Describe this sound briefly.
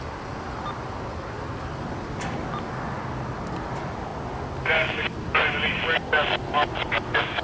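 Railroad radio scanner.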